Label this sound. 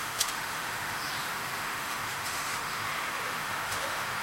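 bird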